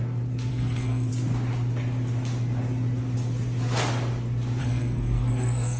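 A steady low hum fills the background, with a few faint ticks and a brief rustling swish about three and a half seconds in.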